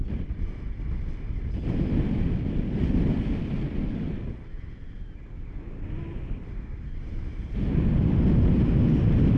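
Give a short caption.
Wind buffeting the microphone of a camera on a tandem paraglider in flight.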